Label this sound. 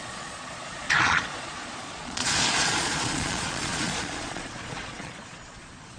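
rushing water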